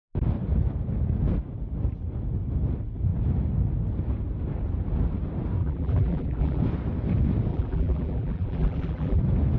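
Wind buffeting an outdoor microphone: a steady low rumbling noise.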